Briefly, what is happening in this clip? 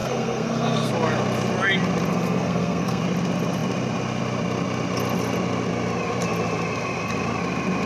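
Honda ST1100 Pan European's V4 engine running as the bike is ridden, with wind noise on the helmet microphone.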